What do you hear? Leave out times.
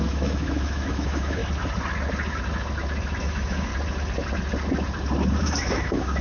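2020 Argo Frontier 6x6 off-road vehicle's engine running steadily as it drives down a rough gravel track.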